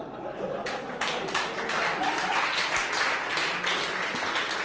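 Studio audience laughing, then breaking into applause about a second in; the clapping builds to a full round and carries on.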